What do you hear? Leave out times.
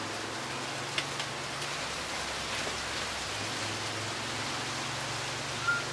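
Wind rustling through bush foliage, palm fronds and bamboo: a steady hiss of moving leaves, with a low steady hum beneath.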